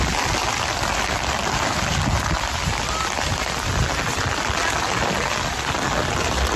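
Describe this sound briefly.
Heavy rain pattering steadily onto standing floodwater on a street, a dense hiss of drops on water.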